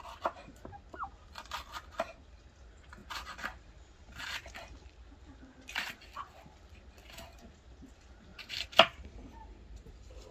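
Kitchen knife slicing through fresh bell peppers on a wooden cutting board: crisp crunchy cuts about once a second, with one sharper knock of the blade on the board near the end.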